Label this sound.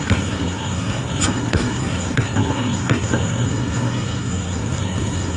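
basketball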